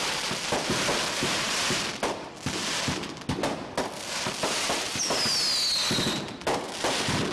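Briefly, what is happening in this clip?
Fireworks display: rapid booms and crackling bursts of aerial shells.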